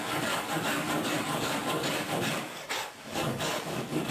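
Thin-bladed draw saw (pull saw) sawing back and forth through the butt joint between a wooden boat rail and its block, in quick rasping strokes about two to three a second, cutting the mating faces into a tight, square fit.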